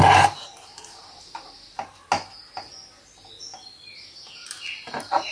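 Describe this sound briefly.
Handling noise of a computer motherboard and tools on a workbench.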